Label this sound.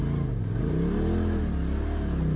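UTV engine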